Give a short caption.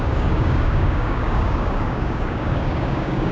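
Steady road traffic noise with a low rumble, vehicles running by continuously.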